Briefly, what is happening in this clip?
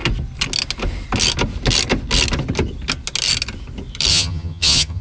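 Socket ratchet wrench worked in quick back-and-forth strokes.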